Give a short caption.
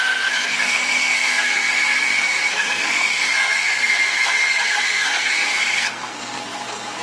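Band saw running and cutting through a thick block of wood, a steady whine whose pitch shifts a little as the blade works through the cut.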